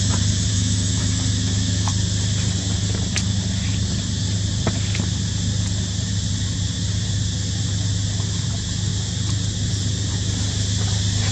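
Steady insect chorus with a continuous high drone and a low steady hum beneath it, broken by a few faint clicks or taps.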